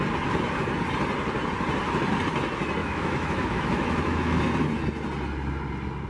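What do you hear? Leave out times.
A Rajdhani Express train with LHB coaches passing at speed.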